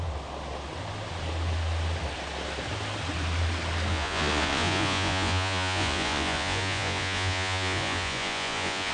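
Waterfall rushing: a steady hiss of falling water that grows louder about halfway through and cuts out for an instant near the end.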